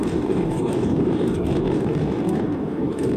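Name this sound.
wind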